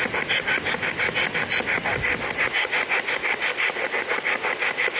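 Spirit box sweeping through radio stations: choppy static cut into rapid, even bursts, about seven a second.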